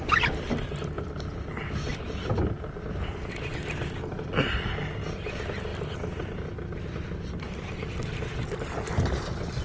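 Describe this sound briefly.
Boat's outboard motor running steadily, with scattered knocks and clicks from handling the rod and baitcasting reel during the fish fight.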